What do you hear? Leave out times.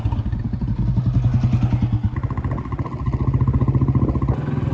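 Royal Enfield Bullet single-cylinder engine running under way, its exhaust firing in a quick, even beat.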